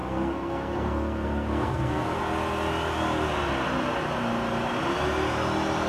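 Diesel pulling pickup's engine revving hard at the start of a truck pull, pouring black smoke as it builds boost. From about two seconds in, a high whistle rises steadily in pitch as the turbocharger spools up.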